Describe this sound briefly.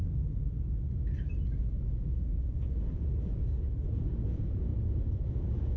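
City street ambience: a steady low rumble of passing traffic.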